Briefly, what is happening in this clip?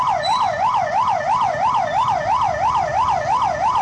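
Police vehicle siren sounding a loud, fast yelp.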